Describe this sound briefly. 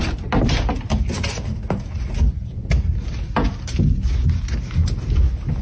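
Soft taps and thumps as a door is opened.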